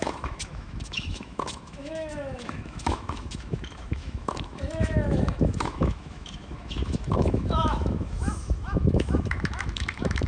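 Tennis rally on a hard court: racket strikes on the ball about every one and a half seconds, back and forth, with short pitched vocal sounds just after several of the hits.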